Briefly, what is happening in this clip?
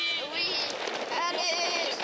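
Voices of spectators talking and calling out in bursts, loud but not clear enough to make out, over steady outdoor background noise.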